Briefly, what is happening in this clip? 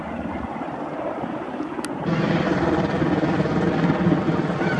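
Sikorsky UH-60 Black Hawk helicopter flying with a slung load on a long line, its rotor and engine noise growing louder.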